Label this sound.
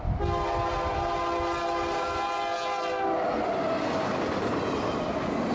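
freight train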